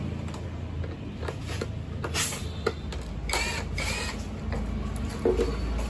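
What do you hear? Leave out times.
Scattered clicks and knocks of hard plastic parts being handled and fitted onto a children's electric ride-on motorbike, over a steady low hum.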